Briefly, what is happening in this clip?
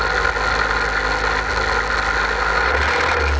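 Portable fire pump's engine running hard and steadily, pumping water out through the laid attack hoses.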